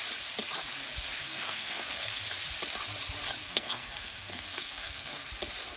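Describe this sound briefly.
Onion and ground-spice masala frying in oil in an aluminium kadai, a steady sizzle, while a metal spatula stirs it, scraping and knocking against the pan now and then.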